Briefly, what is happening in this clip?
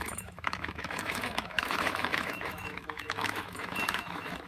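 Dry cat kibble poured from a plastic bag, rattling and clinking into a cut-glass dish.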